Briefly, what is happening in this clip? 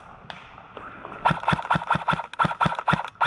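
Airsoft guns firing in rapid bursts of sharp clicking shots, several bursts with short pauses between them.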